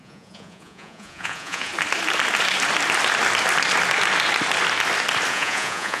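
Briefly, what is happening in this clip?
Audience applauding.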